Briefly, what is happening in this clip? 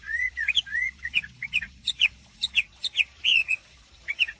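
Chinese hwamei singing.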